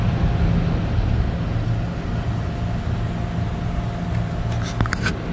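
Steady low mechanical hum of running machinery, with a few light clicks about five seconds in.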